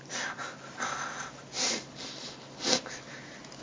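About four short breaths and sniffs close to the microphone, the loudest about three seconds in, over a faint steady hum.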